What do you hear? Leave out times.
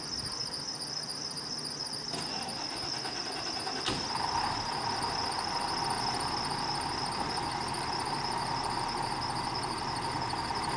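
Fire engine's diesel running and getting louder as the rig pulls out of the station bay, over steady high-pitched tones.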